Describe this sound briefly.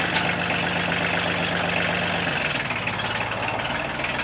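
Compact tractor engine running as the tractor is driven and maneuvered.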